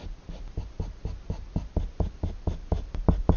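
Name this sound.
colored pencil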